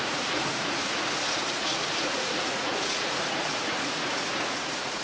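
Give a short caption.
Carton folder-gluer running at production speed: a loud, steady mechanical clatter of belts, rollers and carton blanks.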